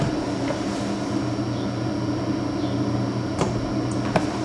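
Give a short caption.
A steady hum runs throughout.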